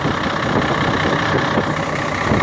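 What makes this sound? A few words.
diesel engine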